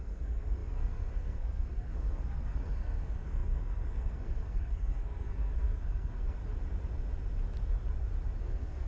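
Steady low rumble of wind buffeting the microphone, with a constant outdoor hiss behind it.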